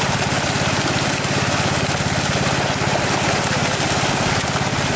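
Many netted fish thrashing at the water surface, a loud continuous splashing, over a small engine running steadily.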